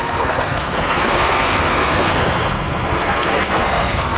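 Wind buffeting the microphone, a gusty low rumble, over shallow lake water sloshing around people wading with a fishing net.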